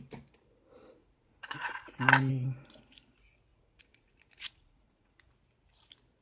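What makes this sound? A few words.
lock cylinder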